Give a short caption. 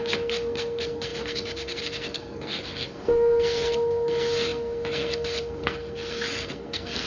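Charcoal stick scratching across drawing paper in quick, repeated strokes.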